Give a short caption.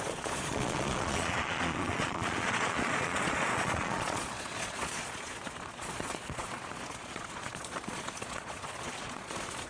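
Nylon stuff sack and its padded contents rustling and crinkling as they are crammed and pressed down by hand. There are three louder bouts of handling.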